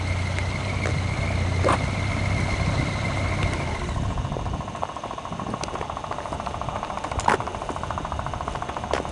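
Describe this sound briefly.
Powered hang glider trike's converted automobile engine running at low speed.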